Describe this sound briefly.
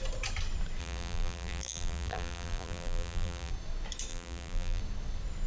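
Computer mouse clicking.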